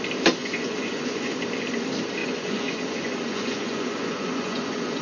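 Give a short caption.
Brewed coffee draining from a paper drip filter into a glass server, a steady trickling fill.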